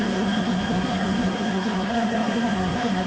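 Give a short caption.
Multirotor drone's motors and propellers humming steadily, as picked up by the camera on the drone.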